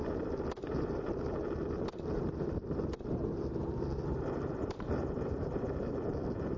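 Helicopter in flight heard from on board: steady engine and rotor noise, with a few brief clicks over the first five seconds.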